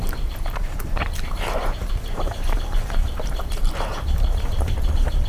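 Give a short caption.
Close-miked mukbang eating: chewing and wet mouth clicks and smacks of a person eating rice and fish curry by hand, with fingers squelching the rice on a steel plate.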